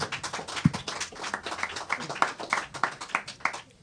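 Several people clapping in a room, an irregular patter of claps that goes on for a few seconds.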